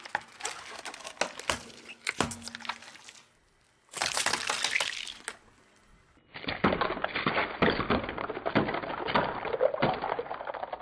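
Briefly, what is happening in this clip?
A car tyre crushing objects one after another on concrete.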